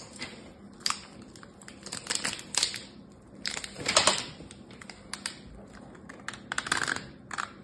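Plastic-wrapped soap bar multipacks being handled and lifted from a bowl of water beads: crinkling wrapper with many scattered sharp clicks and taps. Louder rustles come at the start, around halfway and near the end.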